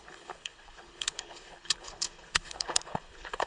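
9mm cartridges being pushed one at a time into a Ruger Security-9 15-round pistol magazine, making a series of sharp metallic clicks as the rounds go in.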